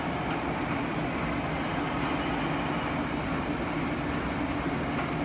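A 5-litre lab vacuum emulsifying mixer running, its homogenizer and agitator turning inside the sealed tank: a steady, even machine hum.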